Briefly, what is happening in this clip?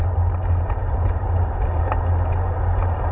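Bicycle riding noise picked up by a handlebar-mounted camera: a steady low rumble of wind and tyres rolling on a concrete path, with frequent small knocks and clicks from bumps in the surface.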